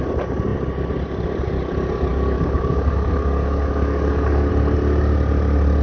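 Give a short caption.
Motorbike engine running steadily while riding, with road noise.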